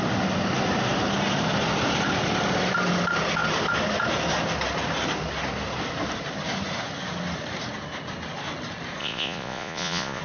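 Light box truck's diesel engine running as it pulls past and drives away, its steady hum fading over the second half. A quick run of five short high beeps sounds about three seconds in.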